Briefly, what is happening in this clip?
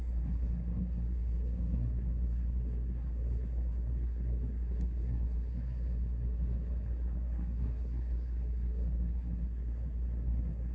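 Steady low rumble of a Tze-Chiang Limited Express train running along the line, heard from on board.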